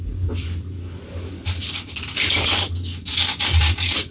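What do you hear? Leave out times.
Rubbing and scraping handling noise.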